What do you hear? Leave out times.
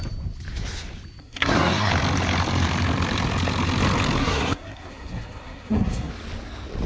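A small boat pushed along by an electric trolling motor.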